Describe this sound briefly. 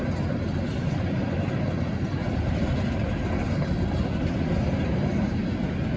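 Freight train of open-top hopper cars rolling past at a grade crossing: a steady rumble and clatter of steel wheels on the rails, with a few faint clicks.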